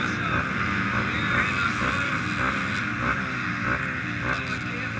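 Several racing ATV engines idling and being blipped on the starting line, many engine notes overlapping and rising and falling.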